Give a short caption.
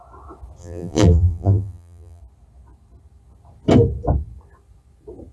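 Hand pop-rivet tool squeezed again and again to set blind rivets.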